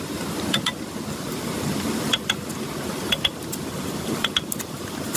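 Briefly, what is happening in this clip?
Heavy knife chopping and shaving a green bamboo pole.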